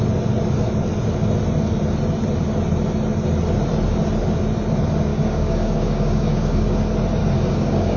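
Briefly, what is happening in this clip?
Double-decker bus's diesel engine running, heard from a seat inside the passenger saloon.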